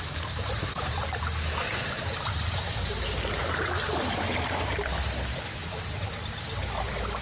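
Swollen, muddy floodwater running steadily in a river, with a single short tick about half a second in.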